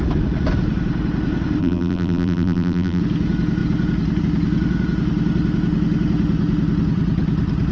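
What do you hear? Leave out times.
Motorcycle engine heard from a camera mounted on the bike.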